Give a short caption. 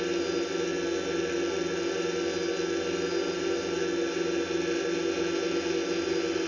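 DJI Phantom quadcopter's electric motors and propellers whirring steadily in flight, a loud even whine that holds one pitch, heard close up through the camera carried on the drone.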